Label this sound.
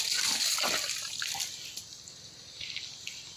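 footsteps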